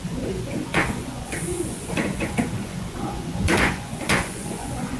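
Scattered sharp knocks and thumps from the flat upstairs, about five of them a second or so apart, the loudest about three and a half seconds in: the stomping of upstairs neighbours.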